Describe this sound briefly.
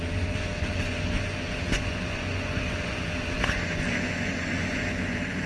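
Boat motor running at a steady speed under way, with a rushing wash of wind and water and a few brief sharp ticks.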